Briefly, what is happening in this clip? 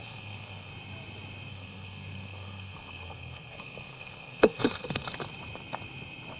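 Steady night insect chorus of crickets, several continuous high-pitched trilling bands.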